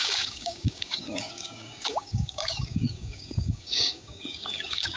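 Water splashing briefly at the surface where a hooked fish is being landed, then scattered small drips, plops and knocks.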